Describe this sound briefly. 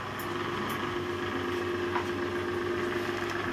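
A steady motor hum with a few faint ticks.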